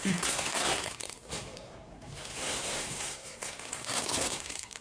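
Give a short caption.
Packaging crinkling and rustling in irregular bursts as yarn is pulled out of a parcel.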